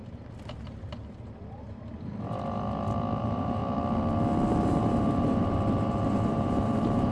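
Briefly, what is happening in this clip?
Caterpillar C13 diesel of an MCI D4500CL coach, heard from on board.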